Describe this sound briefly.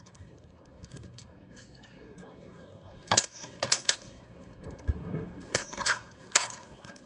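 Steel swords striking plate armour and shields in an armoured sparring bout: about nine sharp metallic clangs at irregular intervals.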